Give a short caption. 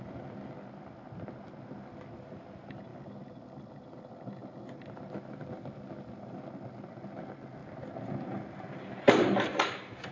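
Fire burning on Adidas sneakers.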